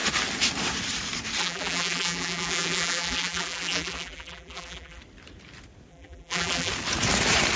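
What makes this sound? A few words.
paper towel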